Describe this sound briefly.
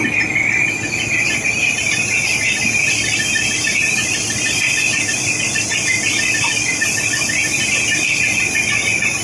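Rotogravure printing machine running at speed, the printed film web travelling over its rollers: a steady high-pitched whirr with a fast, fine chatter over a low hum.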